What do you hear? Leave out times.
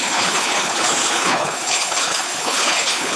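AEG canister vacuum cleaner running steadily on a wood floor.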